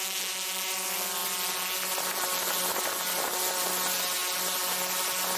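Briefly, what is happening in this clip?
Quadcopter drone's motors and propellers buzzing steadily in flight, heard from a camera mounted right beneath them, a droning hum of several steady tones over a hiss.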